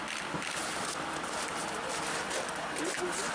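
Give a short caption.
Irregular crisp crunches of snow, from footsteps and from gloved hands scooping up packed snow.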